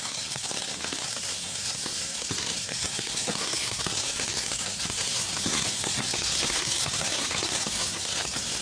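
Crackling hiss of radio static over a faint steady low hum. It swells slightly toward the middle and fades near the end.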